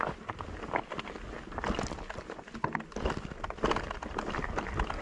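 Electric mountain bike rattling and clattering over a rough, rocky trail: a fast, irregular run of knocks and crunches from the tyres on stones and the bike's frame and drivetrain shaking.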